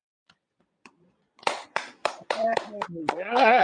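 Hand claps, about three a second, starting after a second and a half of silence, then a voice calling out in a long wavering cheer over them near the end.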